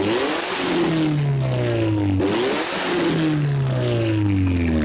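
Turbocharged car engine idling unevenly: its speed jumps up and then sags back slowly, about every two and a half seconds, under a constant hiss. This is the blow-off valve on the intercooler sitting open at idle and venting metered air, which makes the idle hunt.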